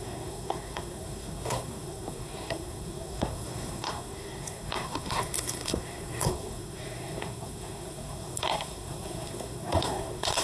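Light, irregular clicks and taps of a small plastic applicator scraping and tapping in a pigment palette and against a plastic tub of slime, with a few louder taps close together near the end.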